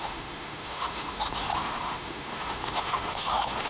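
Handling noise: fingers rubbing and clicking against the small plastic Echo Dot and its charger, with light scratchy rustles, the loudest about three and a half seconds in.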